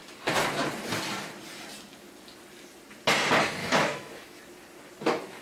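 A gas range's oven door opening with a clatter, then a cast-iron skillet taken out of the oven and set down on the stovetop's metal grates. There is a louder metal clank about three seconds in and a shorter one near the end.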